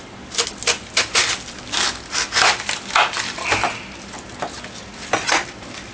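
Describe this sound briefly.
Kitchen prep sounds at a napa cabbage: irregular knocks and clatters of a knife and hands on a plastic cutting board and of cabbage pieces set into a stainless-steel tray.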